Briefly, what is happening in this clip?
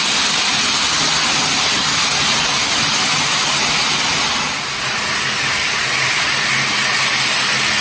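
Kato N-gauge model Shinkansen trains running on the track.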